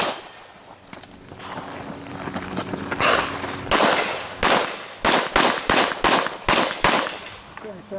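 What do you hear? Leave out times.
Semi-automatic pistol shots fired in fast strings: a quick burst of about eight shots.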